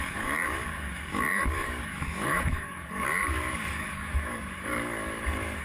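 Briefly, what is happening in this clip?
Dirt bike engine revving up and down again and again as the rider accelerates, shifts and backs off around a motocross track, heard from a helmet-mounted camera.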